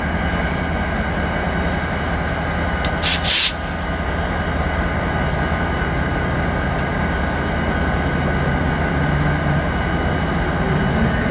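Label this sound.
diesel locomotive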